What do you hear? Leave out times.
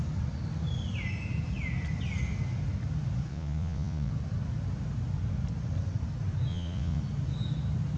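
Steady low outdoor rumble.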